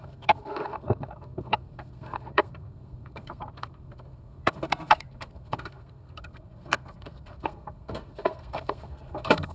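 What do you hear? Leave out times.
Hand tools clicking and knocking on metal as the water pump of a Cummins ISX15 diesel is being unbolted: irregular sharp clicks, some in quick runs, over a steady low hum.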